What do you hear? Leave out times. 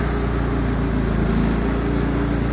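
Cub Cadet lawn tractor engine running steadily under load as its front blade pushes horse manure.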